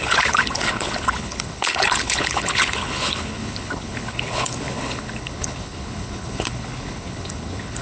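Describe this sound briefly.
Hands sloshing and digging through shallow muddy puddle water, with several short bursts of splashing and a few sharp clicks.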